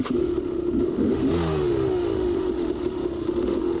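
Two-stroke dirt bike engine idling at a standstill. It is revved about one and a half seconds in, and the revs fall back to idle over about a second.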